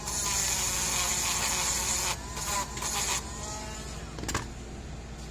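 Small cordless rotary tool spinning up with a rising whine, then grinding against a small plastic-cased part of an electric fence charger in steady and then broken bursts, and winding down. A sharp click comes about four seconds in.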